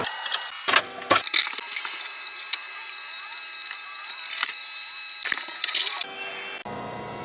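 Irregular sharp metallic clinks and knocks, about a dozen over six seconds, from a bicycle wheel being handled and mounted on a homemade metal cart frame.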